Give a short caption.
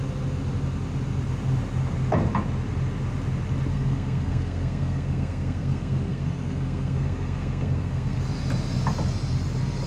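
Kobelco SK200 excavator's diesel engine running steadily as the boom and bucket move.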